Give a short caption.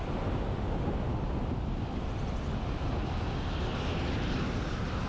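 Chevrolet S10 pickup driving at road speed: steady road and wind noise.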